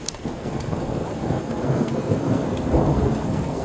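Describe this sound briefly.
A long roll of thunder over steady rain.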